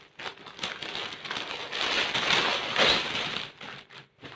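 Clear plastic packet crinkling and rustling as a folded saree is pulled out of it, loudest in the middle and thinning to a few short rustles near the end.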